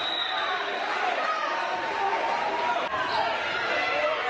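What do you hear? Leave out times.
Live sound of a basketball game in a school gym: the ball bouncing on the hardwood court, with indistinct voices of players and spectators calling out in the hall.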